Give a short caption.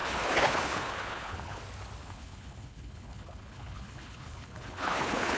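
Small waves breaking on a pebble beach.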